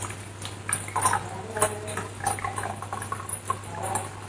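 Water poured from a jug into the plastic tank of a handheld facial steamer, heard only as faint scattered drips and small ticks against near silence.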